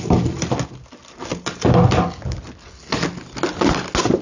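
Plastic wrap crinkling and cardboard packaging rustling as it is handled, in irregular bursts, the loudest about two seconds in.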